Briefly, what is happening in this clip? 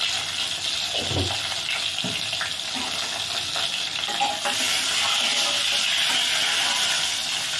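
Boiled duck eggs sizzling steadily in hot mustard oil in a pot, turned with a spatula.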